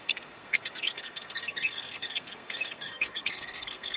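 Speech fast-forwarded many times over: a girl's voice sped up into a rapid stream of high, squeaky, chipmunk-like chirps.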